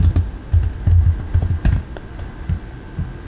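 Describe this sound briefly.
Typing on a computer keyboard.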